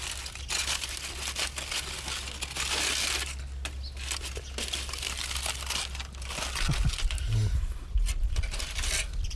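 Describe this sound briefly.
Aluminium foil crinkling and tearing in irregular rustling bursts as foil packets, baked in wood ash, are pulled open by hand and with a stick.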